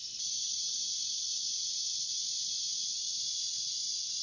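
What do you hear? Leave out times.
A steady, high-pitched insect chorus buzzing.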